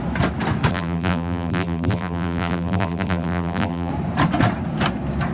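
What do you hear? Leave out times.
JCB 3DX backhoe loader's diesel engine running steadily while the backhoe digs soil, with frequent short clanks and knocks from the working arm and bucket.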